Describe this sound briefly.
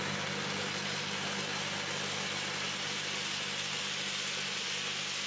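Roasted peanut skin peeling machine running steadily: an even electric-motor hum under a dense, continuous rattling hiss as peanuts pour through it.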